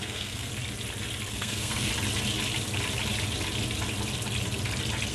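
Coconut-coated chicken pieces shallow-frying in a pan of hot oil, the oil sizzling steadily.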